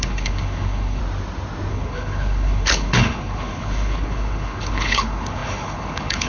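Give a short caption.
A fiberglass bow shot.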